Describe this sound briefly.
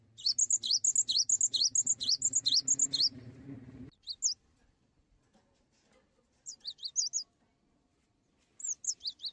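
Cinereous tit (gelatik batu) singing.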